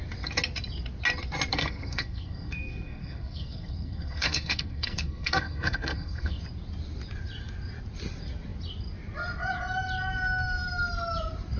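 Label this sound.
pipe wrench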